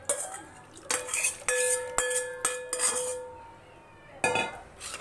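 Steel spoon scraping and clinking against a metal pan and an aluminium pressure cooker while liquid is poured and stirred. Near the middle, one knock sets a pot ringing on a clear tone for about two seconds.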